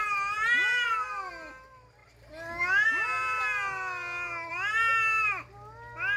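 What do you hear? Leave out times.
Two orange tabby cats yowling at each other in a standoff, long wavering caterwauls that rise and fall in pitch and overlap.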